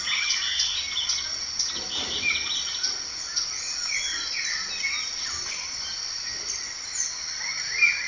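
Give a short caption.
Small birds chirping and calling outdoors: many short, scattered notes and trills, over a steady high-pitched drone in the background.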